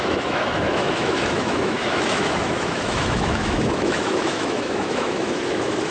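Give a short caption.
Twin-engine jet airliner on final approach.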